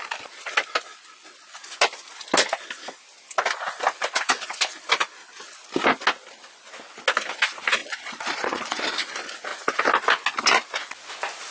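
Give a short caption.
Hands working with a mains cable, loose wires and a small plastic electrical box on a wooden panel: irregular clicks, taps and rustles.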